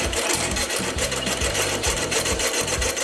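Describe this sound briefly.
Drill press running and cutting into a metal bar held in a machine vise, the bit throwing off curled metal chips.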